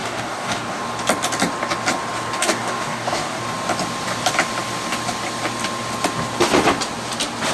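Light, irregular clicks and scratches of a cat's claws and paws on a corrugated cardboard scratcher and wooden deck boards, with a louder cluster of knocks and rustling about six and a half seconds in.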